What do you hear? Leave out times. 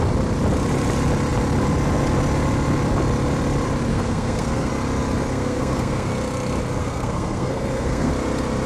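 Quad (ATV) engine running steadily while riding along a dirt trail, heard close up from the machine being ridden.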